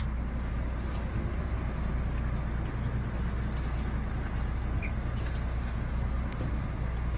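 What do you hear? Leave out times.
Engine of a whale-watching boat running steadily, heard from on board as a constant low hum.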